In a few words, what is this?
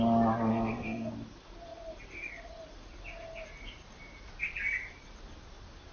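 chant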